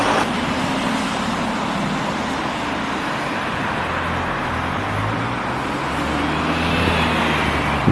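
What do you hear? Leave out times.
Road traffic on a town street: a steady hum of cars.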